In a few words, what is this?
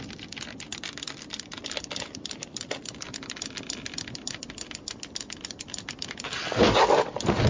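knitting needles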